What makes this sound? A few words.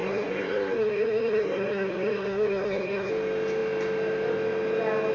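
electrical hum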